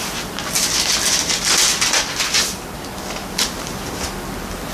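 Bible pages being leafed through and turned: a few soft papery rustles and swishes, bunched together about two seconds in and one more later.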